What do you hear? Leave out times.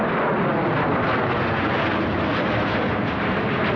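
JASDF F-15J fighter's twin turbofan engines, a steady jet roar as it flies a display pass.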